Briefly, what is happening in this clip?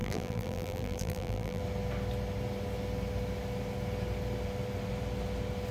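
A steady machine hum.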